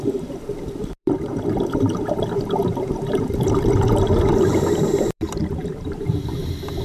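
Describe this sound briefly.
Scuba diver breathing through a regulator underwater.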